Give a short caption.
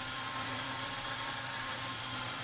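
A 450-size electric RC helicopter hovering: a steady high motor-and-gear whine over the whoosh of the rotor.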